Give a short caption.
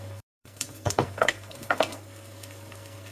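Crepe batter frying in a hot pan.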